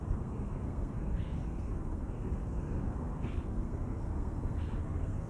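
A bird calling in short single notes, about five times, over a steady low rumble.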